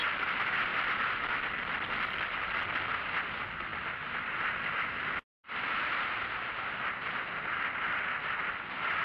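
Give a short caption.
Steady, loud rush of road and wind noise from a vehicle travelling along a road.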